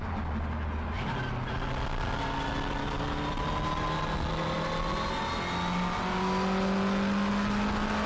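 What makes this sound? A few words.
race car engine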